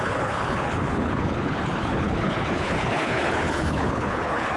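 Light wind buffeting the microphone: a steady rushing noise with an uneven low rumble.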